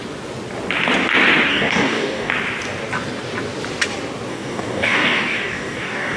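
A few sharp, isolated clicks of billiard balls striking, from other tables in the hall, with two short stretches of soft rustling, about a second in and again near the end.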